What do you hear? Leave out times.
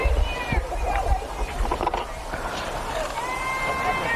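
Softball players' voices on the field and in the dugout, calling out chatter and encouragement between pitches, over an outdoor low rumble.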